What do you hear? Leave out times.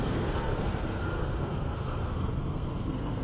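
Motorcycle engine running while riding, over a steady rushing noise.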